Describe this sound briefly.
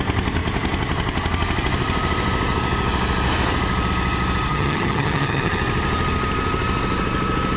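Mahindra 235 DI tractor's diesel engine running steadily under load as it pulls a tine cultivator through the soil, with a rapid, even beat.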